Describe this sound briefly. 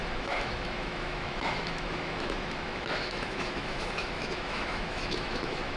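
Small paperboard product box being opened and handled by hand: scattered sharp taps and clicks of card flaps and fingers on the box.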